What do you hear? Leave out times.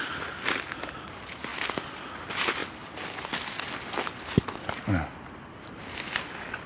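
Footsteps crunching through dry leaf litter at a brisk walking pace.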